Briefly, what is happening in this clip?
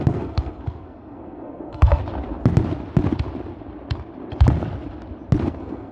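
Aerial fireworks going off in a long, irregular run of sharp bangs, often several in quick succession.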